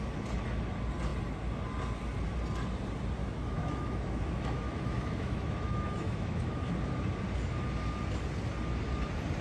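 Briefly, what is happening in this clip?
Construction-site heavy machinery running with a steady low rumble and scattered faint clanks.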